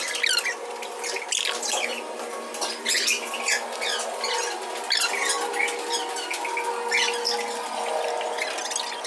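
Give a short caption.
Rubber-soled sneakers squeaking on a polished hallway floor: many short, high squeaks at irregular intervals over a steady hum.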